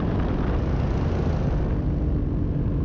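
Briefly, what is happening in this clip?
Buckeye Dragonfly powered parachute's engine and pusher propeller running steadily in cruise flight, heard from the pilot's seat.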